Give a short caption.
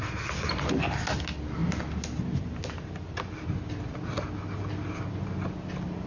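Paper handling: pages of a spiral-bound desk calendar being turned over, with light rustles and small clicks of the wire binding.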